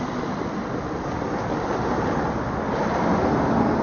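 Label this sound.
level crossing barrier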